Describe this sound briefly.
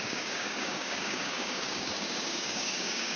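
Waterfall pouring onto rocks and into a plunge pool: a steady, loud rush of falling water.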